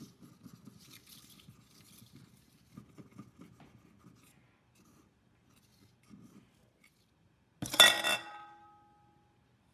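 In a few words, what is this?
cake pan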